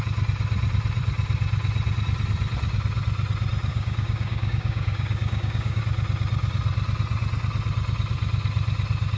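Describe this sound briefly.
Triumph Bonneville T100's parallel-twin engine idling steadily, with no revving.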